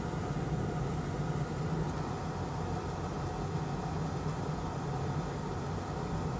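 Steady low machine hum with a faint even hiss, unchanging throughout.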